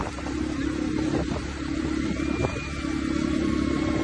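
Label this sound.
quad bike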